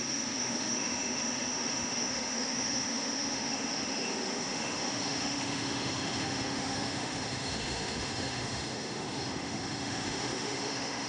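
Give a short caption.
2015 Cummins ISX15 inline-six diesel engine running steadily on a test stand, with a steady high-pitched whine over the engine sound; it runs well.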